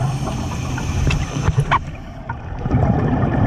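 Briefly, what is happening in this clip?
Scuba regulator breathing heard underwater.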